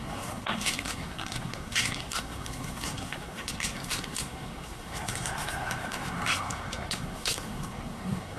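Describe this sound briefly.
Slime being squeezed out of a plastic piping bag: faint scattered clicks and crackles.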